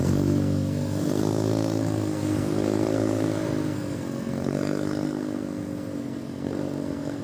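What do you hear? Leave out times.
150cc motorcycle with an aftermarket muffler setup riding away, its exhaust note rising and falling several times with the throttle and gradually fading.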